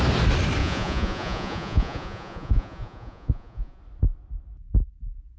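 Slow, even low thumps like a heartbeat, about one every three quarters of a second, while a loud rushing noise fades away over the first three seconds.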